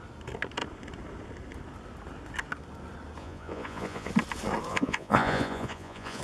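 Footsteps crunching through dry fallen leaves and twigs, a few scattered crackles at first, then steady and louder walking about four seconds in.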